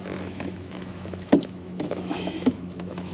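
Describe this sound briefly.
Handling noises in a plastic fishing kayak: scattered clicks, knocks and scrapes of a metal stringer and fish grip against the hull.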